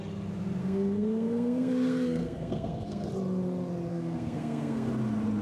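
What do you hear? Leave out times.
Supercar engines revving and accelerating, more than one running at once, their pitch climbing and falling several times.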